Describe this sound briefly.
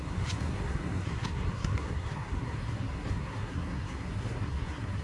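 Wind buffeting an open-air action-camera microphone: a steady low rumble.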